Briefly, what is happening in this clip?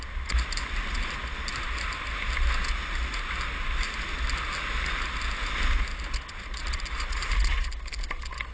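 Downhill mountain bike ridden fast down a dirt trail, heard from a helmet-mounted camera: a steady low rumble of wind and tyre noise, surging with speed, with frequent knocks and rattles as the bike hits bumps.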